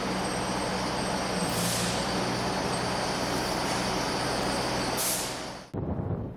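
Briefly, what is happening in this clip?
ScotRail diesel multiple unit running as it moves slowly through the station.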